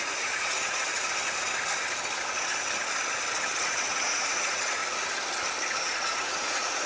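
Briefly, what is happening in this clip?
A 3D-printed RC tank driving, its small electric drive motors and gearboxes whirring while the printed plastic track links rattle over the tarmac in a steady mechanical clatter.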